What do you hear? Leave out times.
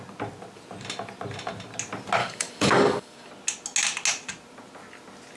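Scattered clicks, knocks and scrapes of hand tools and metal parts on a Husqvarna 55 chainsaw as a replacement ignition coil is fitted and screwed down.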